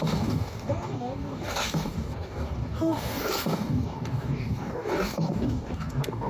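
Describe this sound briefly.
Wooden rowboat being paddled.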